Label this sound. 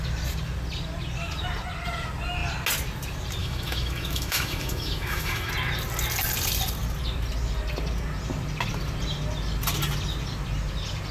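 running water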